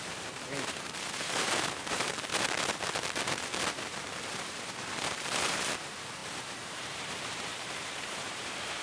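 Rustling and crinkling for about five seconds, starting about half a second in and stopping abruptly, over a steady hiss.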